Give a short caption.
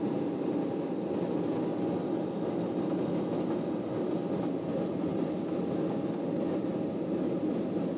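Jet airliner cabin noise heard from inside, at a window seat over the wing during the descent to land: the engines running and air rushing past the fuselage in a steady, unbroken rumble with a faint steady hum.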